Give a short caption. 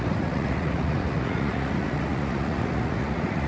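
Steady outdoor city noise, mainly a low, even rumble of traffic.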